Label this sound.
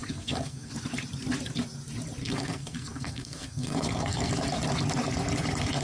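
water tap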